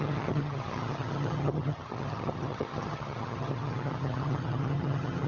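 Cargo ship's machinery running during berthing: a steady low drone that grows louder toward the end, with wind buffeting the microphone.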